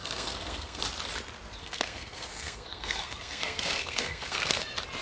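Compost being scooped by hand from a plastic compost sack and spread into a plastic grow bag: soft, irregular rustling of plastic and crumbling soil.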